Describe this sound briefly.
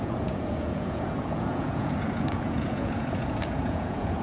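Steady low rumble of background noise.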